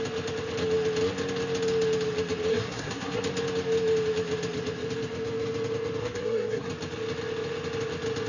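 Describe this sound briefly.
1976 John Deere 300 snowmobile's two-stroke engine idling steadily just after a cold start, with a few short blips of the throttle in the first two-thirds.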